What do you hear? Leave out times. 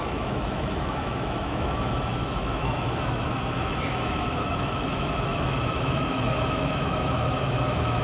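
Washington Metro railcars moving through an underground station: an electric motor whine that glides in pitch, with squealing wheels.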